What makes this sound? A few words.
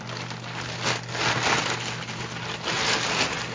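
plastic bag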